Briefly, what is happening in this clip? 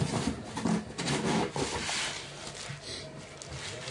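Newspaper and paper packing rustling and crinkling as it is handled and pulled out of a parcel box.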